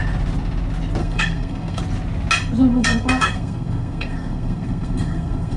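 Spoons and forks clinking and scraping against dinner plates during a meal, with a handful of sharp clinks grouped near the middle. A steady low hum runs underneath.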